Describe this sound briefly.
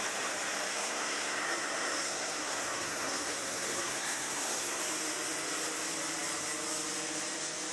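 A pack of racing karts' two-stroke engines buzzing as they pass, many overlapping engine notes rising and falling as the karts brake and accelerate through the corners.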